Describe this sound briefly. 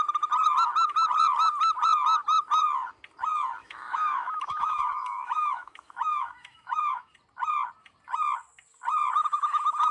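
Zebra dove (perkutut) giving its rattling "ngerot" (kerot) call.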